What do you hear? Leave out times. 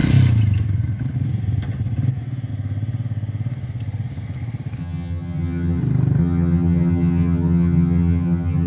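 TVS Radeon 110 cc single-cylinder four-stroke motorcycle engine running as the bike is ridden, its pitch and loudness rising and falling with the throttle, with wind noise over it.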